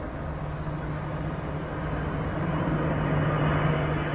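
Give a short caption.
Large military jet aircraft flying low overhead: steady jet engine noise that grows louder through the passage.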